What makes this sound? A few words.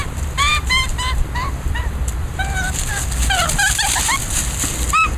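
magpie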